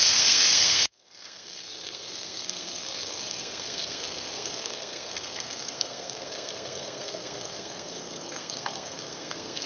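Breaded flounder frying in oil in a cast iron skillet: steady sizzling with scattered small crackles and pops. A louder hiss cuts off abruptly about a second in.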